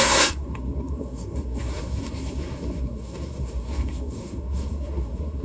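A person blowing their nose hard into a paper tissue once, a loud noisy blast lasting about half a second, followed by faint rustling of the tissue against a low steady hum.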